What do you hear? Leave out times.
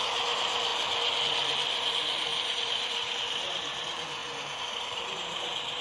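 Model freight train's boxcars rolling past on the layout's track.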